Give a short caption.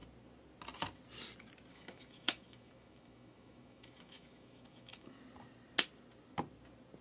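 A few sharp clicks and taps of trading cards and hard plastic card holders being handled and set down on a table.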